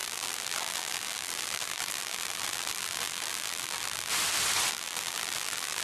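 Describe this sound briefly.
Steady rain falling, an even hiss with now and then a single drop tick standing out.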